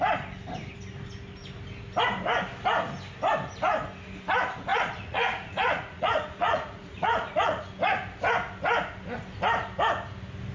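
A dog barking over and over in a kennel, about two to three barks a second, with a short pause about half a second in.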